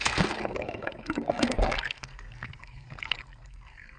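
Pool water splashing and sloshing around a GoPro held at the water's surface. It is loudest for the first two seconds, then settles into quieter water noise as the camera rides at the waterline.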